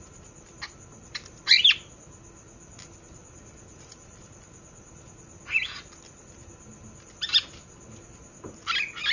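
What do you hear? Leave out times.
Cockatiel giving short, sharp chirps.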